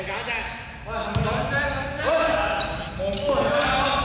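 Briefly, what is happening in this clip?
Indoor basketball game on a hardwood court: a basketball bouncing and players' voices calling out, echoing in a large hall.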